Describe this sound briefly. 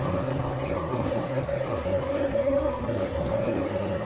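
Multi-layer belt conveyor running: a steady machine hum with a constant whine.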